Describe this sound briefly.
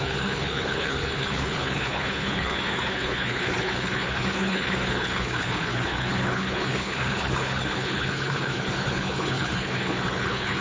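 Diesel engines of a John Deere 5045 tractor and a New Holland 3630 tractor running hard under a heavy sugarcane load, with a loud, steady, unchanging engine note.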